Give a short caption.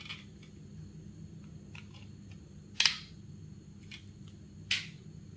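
Sharp plastic clicks and taps from hands handling a HIT electric mosquito racket.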